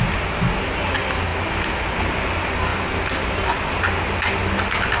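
A handful of sharp, irregular plastic clicks and taps as the small parts of a vlogging kit (phone holder and cabled microphone clip) are handled and fitted, over a low steady hum.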